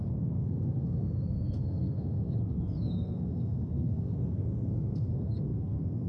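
A songbird calling in the trees: a clear whistle sliding down and levelling off, heard twice about three and a half seconds apart, with a few faint chips between. Under it is a steady, low rushing noise.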